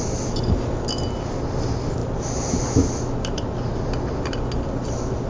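Breathing through the nose close to the microphone, two exhales, over a low steady hum; later a few faint light clicks as small carburetor parts and a screwdriver are handled.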